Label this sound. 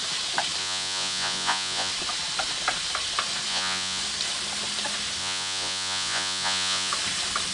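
frying food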